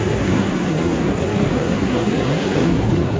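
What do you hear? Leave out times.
Atlantic surf breaking and washing up a sandy beach.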